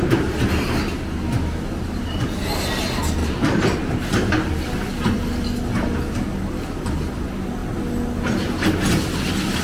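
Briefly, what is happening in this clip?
Heavy diesel machinery running with a steady low engine hum, overlaid by repeated metallic clanks and rattles.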